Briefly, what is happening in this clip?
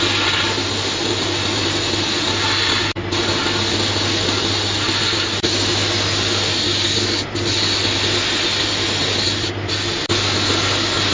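Sandblasting cabinet gun blasting abrasive onto a pressed-steel toy truck part, stripping its old yellow paint to bare metal: a steady hiss over a low hum, broken by about five very brief dips.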